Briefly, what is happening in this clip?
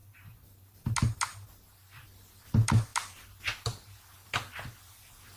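Typing on a computer keyboard.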